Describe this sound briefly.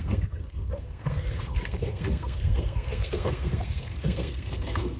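Small waves lapping and slapping against a boat's hull on choppy water, with a steady low wind rumble on the microphone and scattered light knocks.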